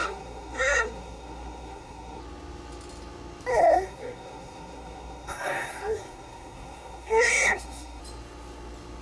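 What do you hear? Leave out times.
A toddler's short, high-pitched vocal calls, about ten of them, each rising and falling in pitch.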